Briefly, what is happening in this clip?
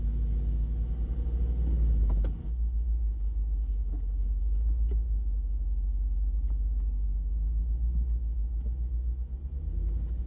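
Jeep Wrangler driving along a dirt trail: a steady, heavy low rumble of engine and travel.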